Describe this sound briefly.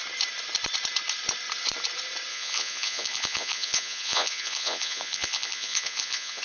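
A knife chopping pears on a wooden cutting board: a long run of quick, sharp knocks.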